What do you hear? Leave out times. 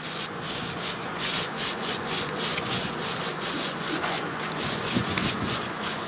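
A large lump of charcoal scraped and rubbed along a rough concrete block wall as a line is drawn: a dry, gritty scratching made of many tiny catches.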